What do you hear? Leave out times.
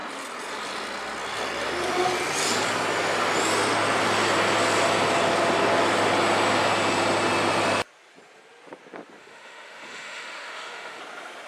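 Bulldozer working on the beach.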